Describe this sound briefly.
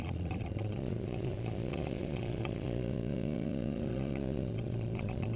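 ATV engine running while riding a rough dirt trail.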